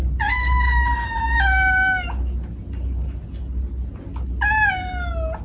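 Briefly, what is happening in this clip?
A cat meowing repeatedly.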